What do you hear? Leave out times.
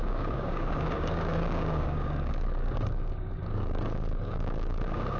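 ATV engine running under changing throttle, its pitch rising and falling again and again, over a steady hiss of the front tyre churning and spraying wet mud and water.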